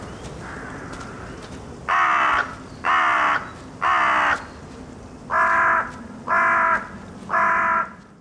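A crow cawing: six harsh caws in two runs of three, over a faint hush of outdoor ambience.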